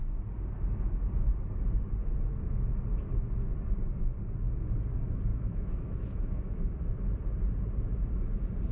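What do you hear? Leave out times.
Car driving on city streets: a steady low rumble of engine and tyre noise.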